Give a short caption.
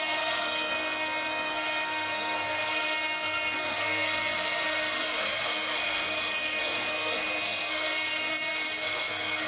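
Handheld heat gun running with a steady fan-motor whine, drying a freshly poured layer of acrylic paint.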